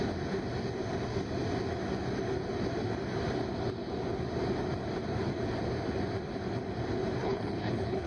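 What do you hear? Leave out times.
Steady running noise of a Hokuriku Shinkansen E7/W7-series train at speed, heard inside the passenger car through a tunnel: an even, unbroken noise of wheels and air with no separate events.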